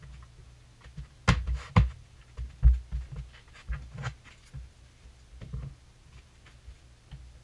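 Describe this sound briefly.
Scattered knocks, taps and scrapes of tiles and tools being handled on a floor during a tile install.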